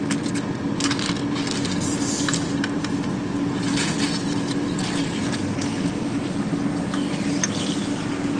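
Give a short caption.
Steady hum of projection-booth machinery with a constant low tone, and scattered clicks and metallic clinks as the 35 mm film platter and its fittings are handled.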